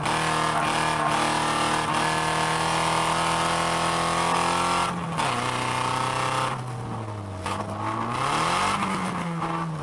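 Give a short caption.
Folkrace car's engine heard from inside the cabin, pitch rising under acceleration and dropping as the driver lifts and changes gear, over and over.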